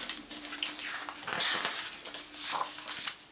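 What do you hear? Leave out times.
Pages of a hardcover picture book being turned and smoothed flat by hand: a run of paper swishes and soft rustles.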